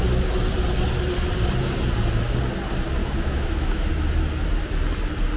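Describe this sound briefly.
Road traffic on a rain-wet street.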